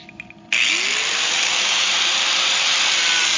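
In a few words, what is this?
angle grinder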